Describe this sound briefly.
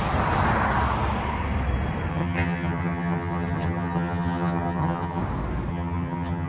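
Steady road traffic noise.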